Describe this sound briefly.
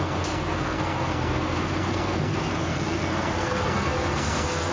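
Heavy diesel engines of a Mercedes-Benz SK dump truck stuck deep in mud and of the machines freeing it, running steadily and loudly.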